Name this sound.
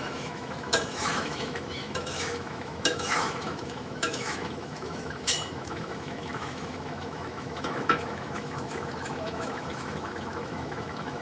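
stirring spatula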